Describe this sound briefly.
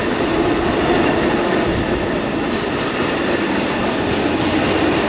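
A train of Network Rail engineering vehicles (on-track track machines) rolling past, with a steady rumble and rattle of steel wheels on rail.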